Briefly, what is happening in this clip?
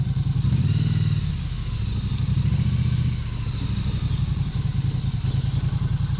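Vehicle engine running with a rapid, even beat of firing pulses, while the vehicle is driven along.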